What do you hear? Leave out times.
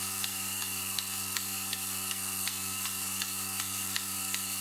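Portable cow-milking machine running: the vacuum pump's steady hum with the pulsator's regular clicking over it.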